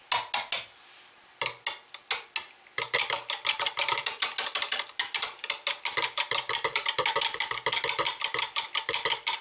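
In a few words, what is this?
spoon stirring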